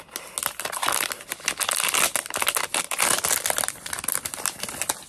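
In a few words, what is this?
plastic packaging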